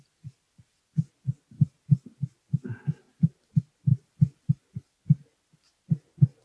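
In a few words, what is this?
mouse scroll wheel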